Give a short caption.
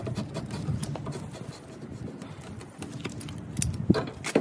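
Metal clinking and scraping as threaded black gas pipe and iron fittings are handled and screwed together by hand.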